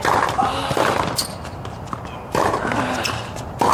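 Tennis ball being struck by rackets and bouncing on a hard court during a serve and rally: about five sharp hits, roughly a second or so apart.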